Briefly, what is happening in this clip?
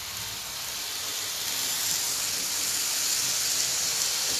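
Model train running on layout track: a steady hissing rumble of wheels and motor that swells and fades several times as the train comes nearer and moves away.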